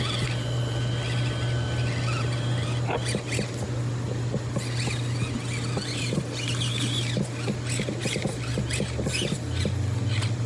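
Axial SCX24 1/24-scale RC crawler with a steady low hum from its small electric motor and drivetrain as it crawls over logs and rocks, with many irregular clicks and scrapes of its tyres and chassis on stone, wood and gravel.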